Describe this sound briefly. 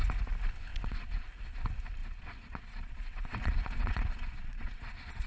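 Downhill mountain bike rolling fast down a rough dirt trail: a continuous low rumble from the tyres, with frequent irregular knocks and rattles from the bike as it hits bumps and roots.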